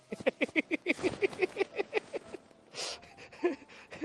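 A person laughing, a quick run of short ha-ha sounds about five a second, with a sharp breath about three seconds in.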